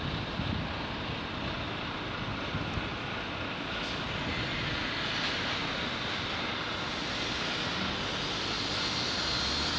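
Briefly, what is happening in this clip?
Steady city traffic noise.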